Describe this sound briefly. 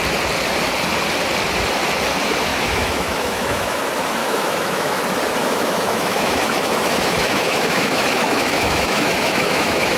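Small mountain waterfall splashing down a rocky cascade.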